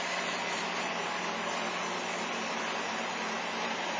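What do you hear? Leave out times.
Monarch 10EE lathe running.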